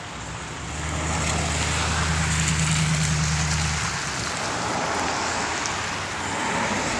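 A pickup truck's engine running close by on a wet, slushy road: a steady low hum for about three seconds, then fading, over a continuous hiss of tyres and traffic.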